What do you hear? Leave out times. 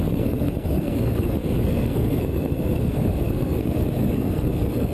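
Motorcycle cruising at steady speed on the open road: constant wind rush over the mounted camera's microphone with the engine running underneath, loud and even throughout.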